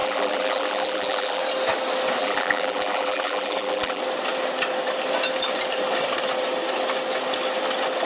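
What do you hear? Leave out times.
Zato Blue Devil twin-shaft shear shredder tearing up scrap metal: dense clattering and crunching of metal pieces over a steady hum from the running machine.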